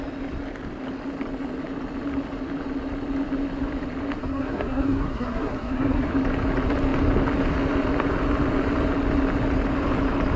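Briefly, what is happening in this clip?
Mountain bike coasting fast down a dirt fire road: the rear freehub gives a steady buzzing drone over tyre rumble on the dirt and wind on the microphone.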